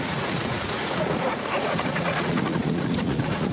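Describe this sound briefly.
Wind rushing over the microphone and the steady scrape of sliding over packed, groomed snow on a ski slope.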